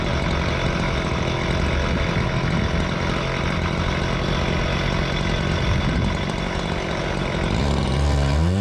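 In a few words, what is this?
disc cutter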